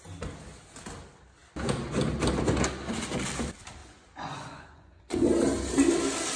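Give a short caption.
Commercial flushometer toilet flushing: a loud rush of water swirling down the bowl, coming in several surges with short breaks between them.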